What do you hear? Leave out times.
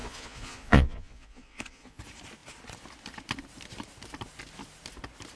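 Hands twisting, pulling and handling a manual gear shift knob taken off its lever: irregular clicks, scrapes and rustles, with one sharp knock.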